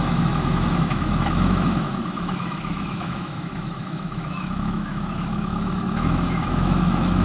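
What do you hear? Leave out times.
JCB 3DX Super backhoe loader's diesel engine working as the front bucket pushes and levels soil, its note swelling and easing with the load.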